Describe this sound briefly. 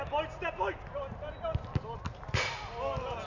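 Football being kicked on an artificial-grass pitch: a few sharp thuds.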